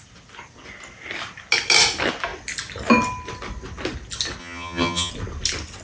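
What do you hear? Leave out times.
Chopsticks and metal spoons clinking and tapping against ceramic bowls and a pan at a meal, in scattered irregular clicks. Some clicks leave a short ring.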